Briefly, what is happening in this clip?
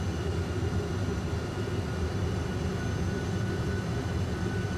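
Airbus A320 flight deck on final approach: a steady low rumble of engines and airflow, with faint steady whines above it.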